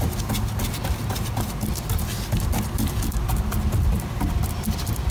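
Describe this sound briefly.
A paintbrush dabbing polyester resin into glass-fibre matting on a fibreglass panel, working it in so the resin soaks through.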